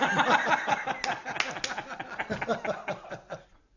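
Laughter: a run of short chuckles that fades away toward the end.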